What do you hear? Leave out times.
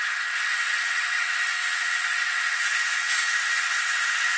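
Induction heating machine whining with a steady high-pitched tone over a hiss while its copper coil heats a bandsaw blade's teeth red-hot for hardening.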